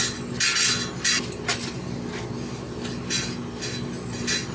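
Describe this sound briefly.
Light metallic clinks and rattles of a bicycle fork and headset bearing parts being handled as the fork is worked out of the head tube.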